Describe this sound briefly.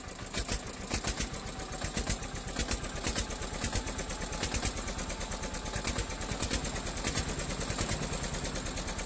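A small engine chugs into life.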